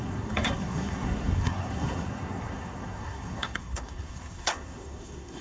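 Rummaging through a camp storage box: rustling with a few sharp clicks and knocks, the loudest a single sharp click near the end, over a low steady rumble.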